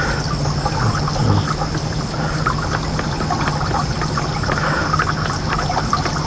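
Tiered garden fountain trickling steadily, water dribbling from its bowls.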